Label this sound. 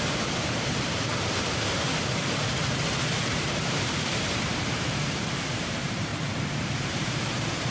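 rain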